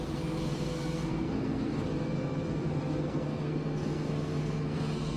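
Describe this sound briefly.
Edmiston hydraulic circular sawmill running with a steady drone, its large circular blade spinning as a poplar cant is sawn.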